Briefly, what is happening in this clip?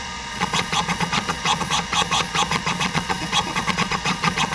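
Hitachi DK505-2 26 MB stepper-motor hard drive.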